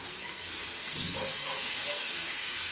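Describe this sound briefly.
Sugar syrup sizzling as it is poured into wheat flour roasted in hot ghee, with a wooden spatula stirring and scraping the pan.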